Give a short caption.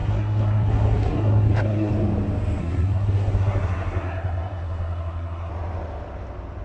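A road vehicle driving past.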